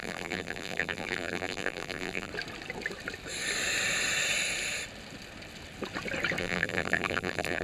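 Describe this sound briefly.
Scuba diver breathing through a regulator underwater.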